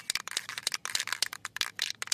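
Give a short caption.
Aerosol can of general-purpose spray paint being shaken hard, its mixing ball rattling inside in a fast, unbroken stream of clicks, mixing the paint before spraying.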